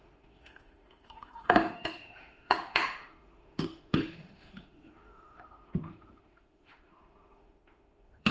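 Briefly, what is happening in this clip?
A perforated steel ladle knocking and scraping against a steel bowl as soaked wheat grains are scooped out, the wet grains rattling and water dripping back through the holes. The clinks come irregularly, about fifteen in all.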